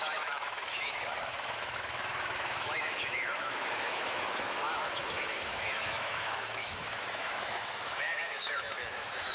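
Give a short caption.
Sikorsky H-3 'Jolly Green Giant' helicopter flying low and hovering, a loud, steady rotor and turbine noise, with indistinct voices under it.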